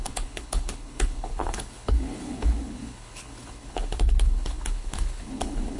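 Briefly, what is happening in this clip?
Stylus tapping and scraping on a tablet screen during handwriting.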